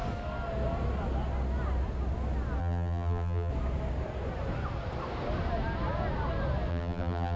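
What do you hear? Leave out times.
Loud, steady rumbling roar of Niagara's Horseshoe Falls and wind buffeting the microphone in the spray, with a crowd of passengers chattering and calling out over it.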